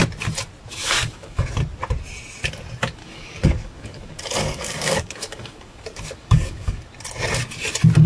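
Paper and card being handled and pressed down: short rustling and rubbing passes, with a tape runner laying adhesive and a few light knocks on the desk.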